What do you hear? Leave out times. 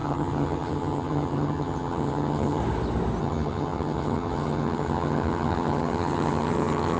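Six-cylinder diesel engine of a Hino FM260Ti LPG tanker truck pulling away under load.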